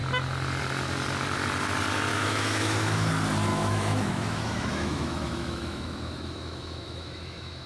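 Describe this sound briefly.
Vans driving slowly past close by.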